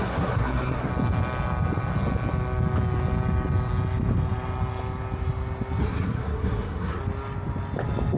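Model Yak 52's DLE 20 RA single-cylinder two-stroke gasoline engine and propeller droning steadily as the plane flies overhead. Wind buffets the microphone in the last couple of seconds.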